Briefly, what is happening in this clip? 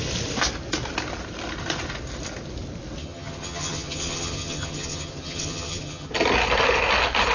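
Slices of bread frying in a small frying pan on a portable gas burner: a steady sizzle with a few sharp clinks.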